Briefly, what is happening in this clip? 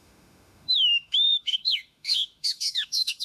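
Female oriental magpie-robin singing two loud phrases of clear whistled notes with sharp pitch drops.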